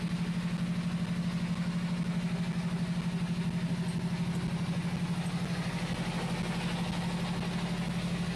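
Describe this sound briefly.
An engine on a fishing boat running steadily, with an even, low throb that holds constant.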